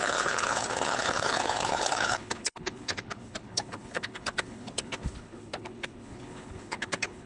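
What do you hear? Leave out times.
Professional spray foam gun dispensing a bead of expanding foam with the flow dialled up.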